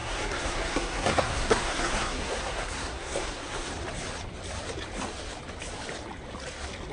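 Sea water washing among concrete tetrapods, with wind rumbling on the microphone. A few small handling knocks in the first couple of seconds as a spinning reel is taken in hand and wound in on a hooked fish.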